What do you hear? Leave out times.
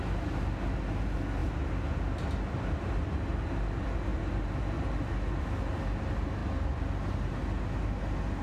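Variobahn light-rail tram running, heard from inside the car as a steady low rumble.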